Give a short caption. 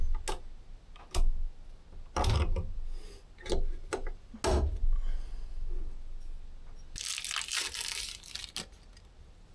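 Small metal gearbox parts (ball bearings, a cast housing and a shaft) clinking and knocking as they are handled and set down on a wooden workbench. The clicks are scattered and irregular.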